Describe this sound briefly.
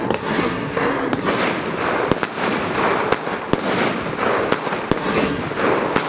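Stenskoven consumer fireworks battery (cake) firing continuously: dozens of sharp bangs over a constant dense crackle of launches and bursting stars.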